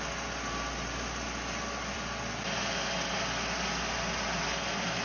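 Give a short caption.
Diesel engine of a yellow Bell wheeled logging machine running steadily under work.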